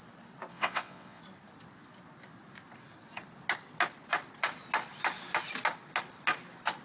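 Sharp knocks on the wooden pallets of a compost bin: a pair about half a second in, then a steady run of about three a second from about halfway through, like hammering. A steady high-pitched hiss runs underneath.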